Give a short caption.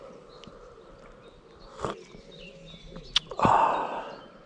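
Birds chirping in short high calls.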